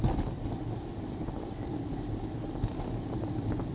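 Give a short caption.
Wind and road rumble picked up by a bicycle-mounted camera's microphone while riding.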